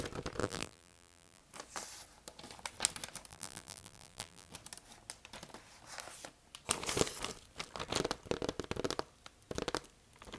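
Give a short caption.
A vinyl record's white paper inner sleeve crinkling and rustling as it is handled and rubbed, with light scratches and taps of long acrylic nails on the paper, coming in irregular spells with short pauses.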